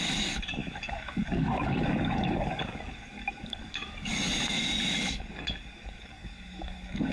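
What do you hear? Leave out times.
Scuba diver breathing through a regulator underwater: a short hissing inhale.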